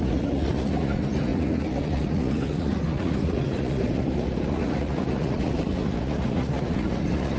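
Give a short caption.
A mixed freight train's tank cars, hoppers and autoracks rolling past at close range: a steady, loud rumble and clatter of steel wheels on the rails.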